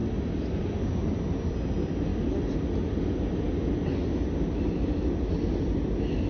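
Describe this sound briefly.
R46 subway car running at speed, heard from inside the car: a steady low rumble of steel wheels on rail and running gear.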